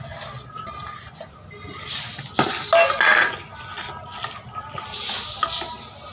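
Stainless-steel bowls scraping and clinking as ingredients are scraped from one bowl into another, with a couple of loud metallic clanks about three seconds in as the small bowl is put down. Then soft, squishy hand-mixing of mashed jackfruit in a steel bowl.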